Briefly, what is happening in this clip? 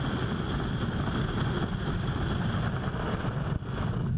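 Freefall airflow buffeting a skydiver's helmet-mounted camera microphone.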